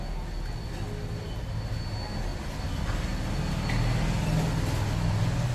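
Low engine rumble of a motor vehicle, growing steadily louder.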